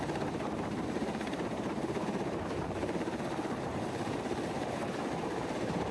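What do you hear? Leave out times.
Mi-17 helicopter hovering low overhead: loud, steady rotor and turbine engine noise with a thin high whine above it.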